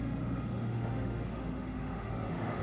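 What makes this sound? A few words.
tractor engine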